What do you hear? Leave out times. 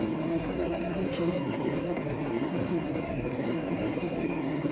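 Steady drone of a ship's machinery running.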